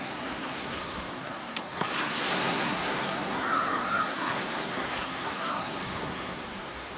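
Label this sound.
sea waves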